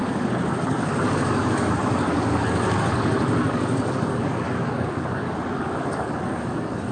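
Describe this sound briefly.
Road traffic on a city street.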